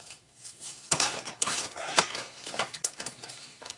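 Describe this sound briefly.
Cardboard and plastic action-figure packaging being handled and tape worked loose.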